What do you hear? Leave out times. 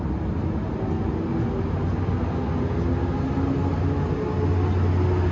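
Tri-Rail push-pull commuter train pulling out of the station.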